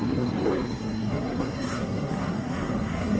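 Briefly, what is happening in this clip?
Steady loud drone of aircraft and ground machinery on an airport apron, with a constant high-pitched whine on top.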